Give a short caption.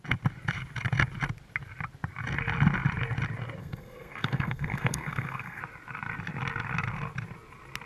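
Muffled underwater sound heard through a GoPro's waterproof housing.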